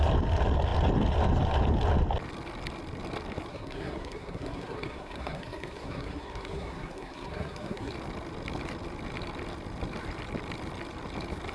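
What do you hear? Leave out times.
Wind buffeting the microphone of a handlebar-mounted camera on a road bike.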